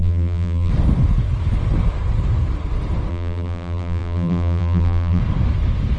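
Wind buffeting the microphone while the bicycle is being ridden: a loud, fluttering low rumble that goes on without a break.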